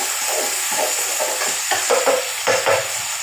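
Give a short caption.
Small river clam meat stir-frying with shallots in oil in a frying pan, sizzling while chopsticks stir and scrape it.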